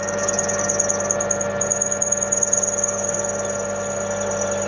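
Twist drill squealing as it cuts into the far side of the cross hole in the axle pump body turning in the lathe. A high-pitched squeal pulses at first and settles into a steady tone about two seconds in, over the lathe's steady running hum.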